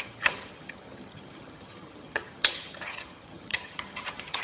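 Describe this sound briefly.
Ratcheting torque wrench on a socket extension clicking in repeated short bursts while spark plugs are turned in and tightened, with sharp metal-on-metal ticks.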